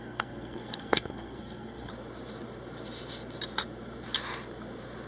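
Small sharp clicks and taps of a TSA luggage lock's plastic housing and brass spring being handled and fitted by hand, with a brief scrape about four and a half seconds in, over a steady low hum.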